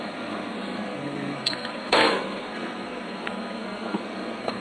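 Steady mechanical hum of a garage fan or other running machine, with a short burst of handling noise about two seconds in.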